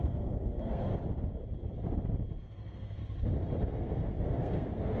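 Kawasaki ER-6n's parallel-twin engine running under way, mixed with wind noise on the bike-mounted camera. The sound drops for about a second a little past the middle, then picks up again.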